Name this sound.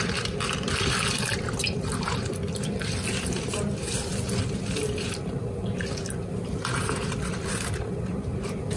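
tap water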